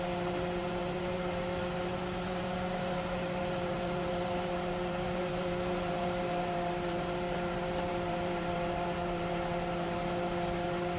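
A steady electrical hum with several fixed tones over a faint hiss, unchanging throughout.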